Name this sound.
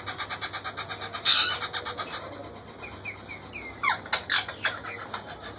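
parakeet chick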